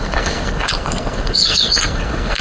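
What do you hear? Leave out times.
Close-up chewing and biting of crispy fried chicken and fries, with many sharp, irregular crunches through the batter and wet chewing between them.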